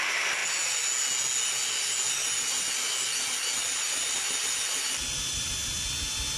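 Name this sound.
angle grinder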